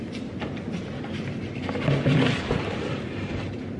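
Boxes and other items handled on a kitchen counter: a few light knocks, one sharper knock about two seconds in, and a short rustle after it, as boxes of aluminium foil and plastic wrap are gathered for wrapping casseroles.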